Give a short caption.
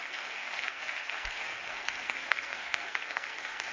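Audience applauding.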